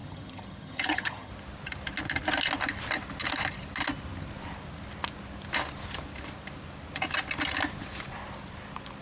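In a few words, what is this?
toy handling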